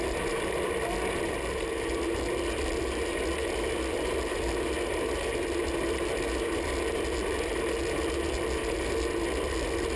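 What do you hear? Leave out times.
Wind and road noise on a road bike's handlebar-mounted camera riding in a pack: a steady rushing rumble.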